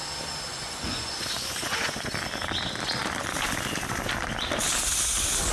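Aluminium stovetop moka pot brewing on a gas camping burner: coffee bubbling and crackling up into the top chamber, growing louder into a strong hissing sputter near the end as steam pushes through, the sign that the brew is finishing.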